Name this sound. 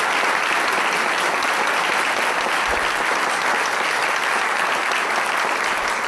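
applause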